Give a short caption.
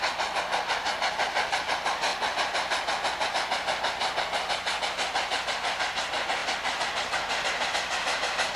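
Norfolk & Western 614, a J-class 4-8-4 steam locomotive, working steadily with fast, even exhaust beats over a rushing hiss of steam.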